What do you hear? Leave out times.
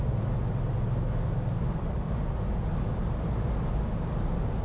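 Scania P410 truck driving on the road: steady engine drone with tyre and road noise.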